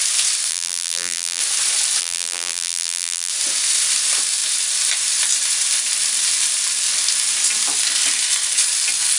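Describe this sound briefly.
A chicken thigh frying in oil in a frying pan, sizzling steadily, with occasional faint crackles of spatter.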